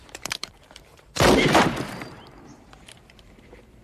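A few sharp clicks, then a revolver shot about one and a half seconds in, loud and sudden, with an echo that fades over most of a second.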